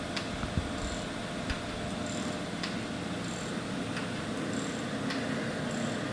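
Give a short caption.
Jones & Shipman 1400 surface grinder running under power: a steady machine hum with regular light ticking and occasional clicks from its mechanism.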